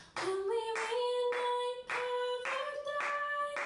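A woman sings one long held note into a microphone, sliding up into it at the start and lifting slightly near the end, over steady hand claps keeping time at about two a second.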